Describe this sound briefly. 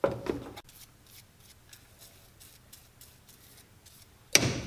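Hand-stitching a PVC welt onto a boot with waxed thread: irregular swishes and soft taps as the thread is drawn tight through the welt, with a few sharp knocks.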